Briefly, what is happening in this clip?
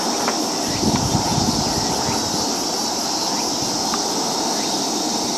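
Chorus of insects: a steady high-pitched drone that runs on without a break.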